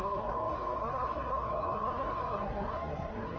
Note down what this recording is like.
Old city and east Jerusalem from rooftop restaurant of Notre Dame center at sunset.